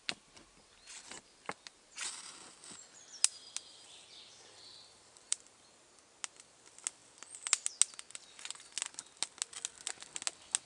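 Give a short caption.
Small wood fire crackling and snapping as dry kindling catches and is fed.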